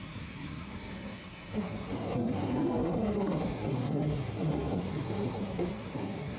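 Rolling thunder from a passing thunderstorm: a low rumble swells up about two seconds in, stays loud for a couple of seconds, then slowly dies away.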